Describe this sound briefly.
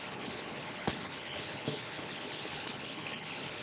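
Steady, high-pitched chorus of forest insects.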